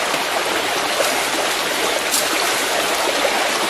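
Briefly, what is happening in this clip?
Steady rush of a stream flowing over rocks.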